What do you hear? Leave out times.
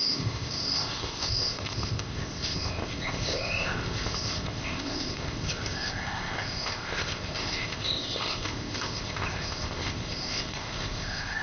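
Crickets or similar insects chirping steadily.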